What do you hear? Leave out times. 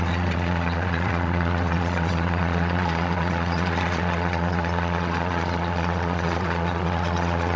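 Komatsu crawler bulldozer's diesel engine running steadily with a low, even drone while the machine works over a crushed-stone road bed.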